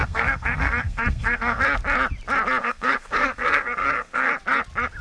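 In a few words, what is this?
duck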